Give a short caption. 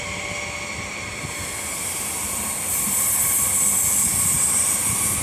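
Frecciarossa high-speed electric train pulling away: a steady electric whine of several high tones over a low rumble.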